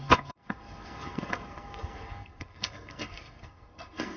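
Handling noise from a camera being moved around: a string of sharp clicks and knocks with some rubbing, the loudest a hard knock about a third of a second in, followed by a brief dropout. A faint steady whine runs underneath.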